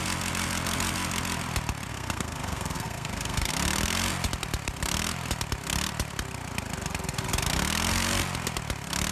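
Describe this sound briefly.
Ungoverned 196cc single-cylinder four-stroke small engine running steadily.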